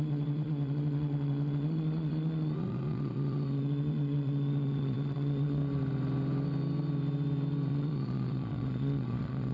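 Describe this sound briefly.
Multicopter's electric motors and propellers humming loudly and steadily, heard from a camera mounted on the craft.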